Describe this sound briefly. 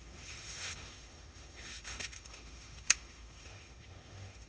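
Rustling and scattered clicks of hands working a potted rose: plastic pot, grow bag and soil being handled.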